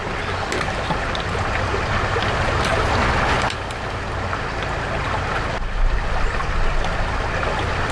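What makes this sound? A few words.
wind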